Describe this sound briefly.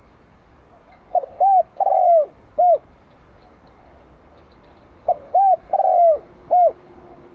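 Spotted dove cooing.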